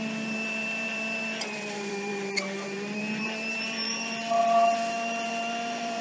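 Electric juicer's motor running steadily with a whine. Its pitch dips briefly about two to three seconds in, with two light knocks around then.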